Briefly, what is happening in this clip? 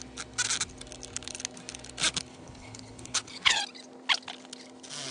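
Milwaukee cordless electric ratchet in several short runs on the seat-mount bolts, each run a brief whine falling in pitch.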